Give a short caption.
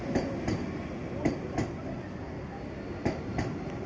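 Vande Bharat Express electric multiple unit coaches rolling slowly past along the platform.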